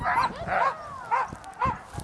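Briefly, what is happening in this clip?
Harnessed sled dogs yelping and barking excitedly, many high calls overlapping.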